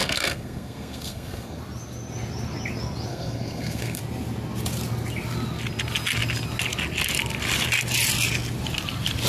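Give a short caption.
Dry palm husk and bark debris crackling and rustling as a hand rummages through it, with scattered sharp clicks and knocks from small plastic toys being handled, over a steady low hum.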